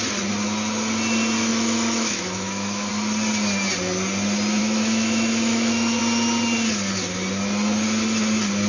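Electric juicer motor running steadily while apple and celery pieces are fed in. Its hum sags in pitch under the load, most clearly about two and a half and seven seconds in, and picks back up each time.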